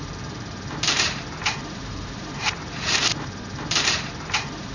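Carrom striker and wooden carrom men clicking and clattering on a carrom board: three short noisy knocks, each followed about half a second later by a sharp click.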